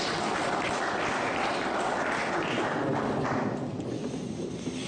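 Audience applauding, the clapping thinning out and fading over the last second or two.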